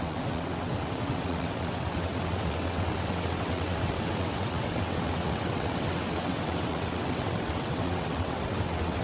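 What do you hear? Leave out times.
Steady, even rushing noise of the forest outdoors, unchanging throughout, with no distinct events.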